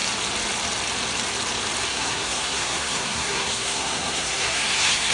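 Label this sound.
frying pan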